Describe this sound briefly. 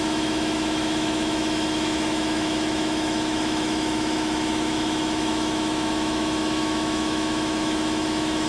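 Electric drill running at a steady speed, turning a Rescue Bit reamer bit to drill out a broken cobalt drill bit stuck in a snapped bolt. A continuous motor hum at one even pitch.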